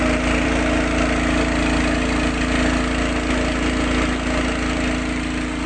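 Small petrol engine of a portable water pump running steadily, its centrifugal pump fitted with a home-modified impeller, with a hiss of water gushing hard from the outlet and splashing into the river.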